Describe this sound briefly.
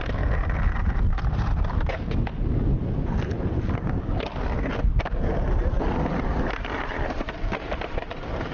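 Skateboard wheels rolling on concrete, with the metal trucks grinding along a concrete curb edge in slappy curb grinds and the board clacking against the pavement.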